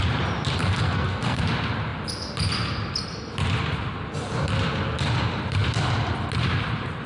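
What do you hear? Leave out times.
Basketball bouncing repeatedly on a hardwood gym floor, with sneakers squeaking in short high chirps now and then, all echoing in a large hall.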